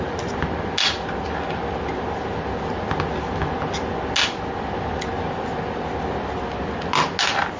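Sharp little metal clicks of a hex key and head screws being handled as the cylinder head of a model glow engine is unbolted: one click about half a second in, another midway, and two in quick succession near the end. A steady faint hum lies underneath.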